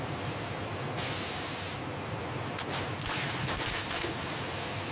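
Steady assembly-hall background noise. About a second in comes a short hiss lasting under a second. Around three to four seconds in there is a quick cluster of sharp clicks and knocks.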